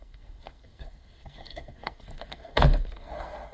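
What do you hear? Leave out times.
A handful of separate sharp clicks and knocks.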